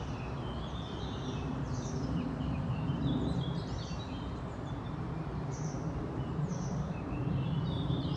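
Songbirds singing in trees: many short, high chirps and phrases, busiest about one and a half to three and a half seconds in and again near the end, over a steady outdoor background noise.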